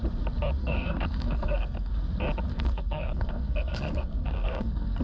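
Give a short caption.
Wind buffeting an action camera's microphone in a steady low rumble, over the rush and splash of a windsurf board planing across choppy water, with spray spattering irregularly.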